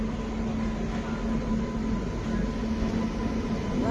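WAP-7 electric locomotive hauling an express train slowly into a station platform: a steady hum over the rumble of the train rolling on the rails.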